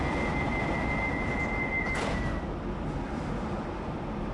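Class 378 electric train's sliding passenger doors closing: a steady high warning tone sounds until the doors shut with a single sharp thud about two seconds in, and the tone stops. A low rumble of the standing train runs underneath.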